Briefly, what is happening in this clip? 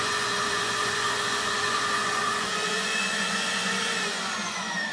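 Shop-Vac wet/dry vacuum running steadily with a high whine as it sucks floodwater off a basement floor.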